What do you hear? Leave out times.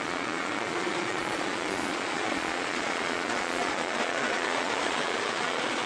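Model train rolling steadily along the track, a continuous clattering rush of wheels and motor picked up close by the camera riding on board.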